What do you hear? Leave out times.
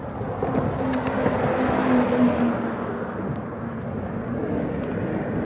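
Wind rushing over the microphone with tyre and road noise from a road bicycle riding in a group.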